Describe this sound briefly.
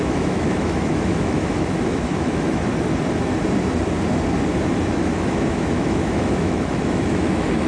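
Steady cabin noise of a Boeing 737-400 on final approach, heard from inside the cabin over the wing, with flaps extended: the CFM56-3 turbofan engines and airflow.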